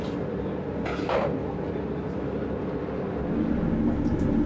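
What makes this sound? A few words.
machine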